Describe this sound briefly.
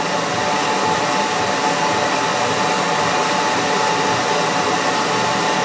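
Flux Beamo 30 W CO2 laser engraver running as it engraves wood: a steady fan-like whoosh with faint whining tones over it.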